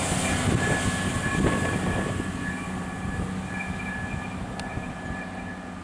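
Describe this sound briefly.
ÖBB class 5047 diesel railcar passing.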